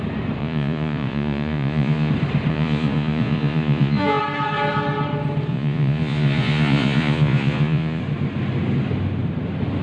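CC206 (GE C20EMP) diesel-electric locomotive approaching at the head of a fuel tank train, its diesel engine running with a steady low throb. About four and a half seconds in it sounds its horn once, for just over a second. The engine sound swells as the locomotive passes close, and the tank wagons then roll by.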